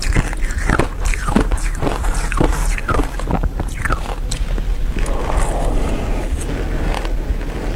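Biting and crunching mouthfuls of powder-coated shaved ice: a quick run of sharp crackling crunches, then a softer, grainy stretch about five and a half seconds in.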